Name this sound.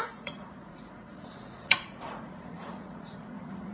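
spoon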